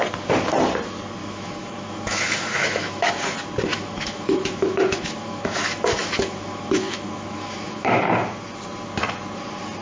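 A fork scraping and tapping against a bowl and a wooden pastry board while crumbly dough is turned out onto the board: a string of light clicks and knocks, with short scrapes, the loudest of them a scrape about seven and a half seconds in.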